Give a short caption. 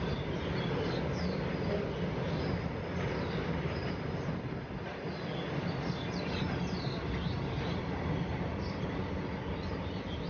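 A freight train of empty flatbed wagons hauled by a WDM-3A diesel-electric locomotive running past, its wheels clattering steadily over the rails.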